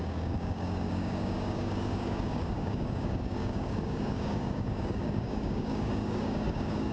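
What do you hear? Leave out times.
Yamaha Raptor 700R's single-cylinder four-stroke engine, with a Pro Circuit exhaust, pulling hard under load on sand.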